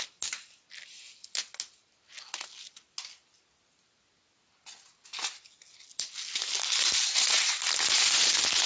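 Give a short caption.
Clear plastic diamond-painting drill bags crinkling and rustling as they are handled, in two bouts.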